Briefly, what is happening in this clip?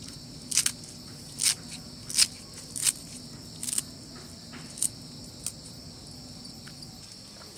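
Crickets chirp steadily throughout.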